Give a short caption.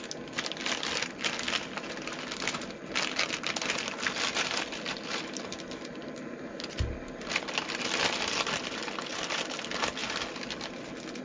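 A Sapporo Ichiban instant noodle block being snapped into quarters inside its plastic packet: crackling, crunching and crinkling of the wrapper.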